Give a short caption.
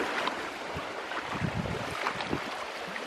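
Shallow river water running over a stony bed, with a few short splashes and some wind buffeting the microphone.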